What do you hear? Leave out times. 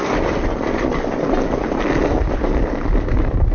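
Wind rumbling on the microphone.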